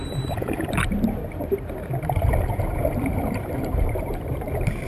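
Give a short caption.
Muffled underwater sound through a camera housing: a low rumble with irregular swells of bubbling from scuba divers' regulator exhalations, and a few sharp clicks.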